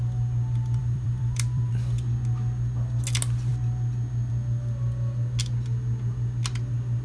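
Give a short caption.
A steady low hum, with about six small, sharp clicks of a flat ribbon cable and its connector being handled and fitted into a circuit board.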